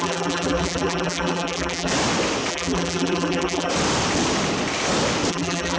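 Aerial fireworks bursting in a loud, dense, unbroken barrage of bangs and crackles.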